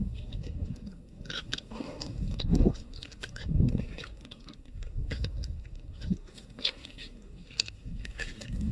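Close, faint handling sounds of fingers threading a soft plastic fishing bait onto a hook: small scattered clicks and rustles, with a few dull low thumps.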